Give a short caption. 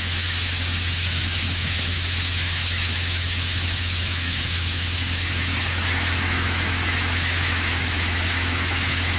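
Tractor-driven grain threshing machine running steadily: a constant low drone with a steady hiss over it.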